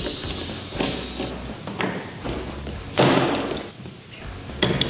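Knocks and clicks from plastic plumbing fittings being worked loose from a plastic water-filter housing with a wrench, with a louder scraping rasp lasting under a second about three seconds in.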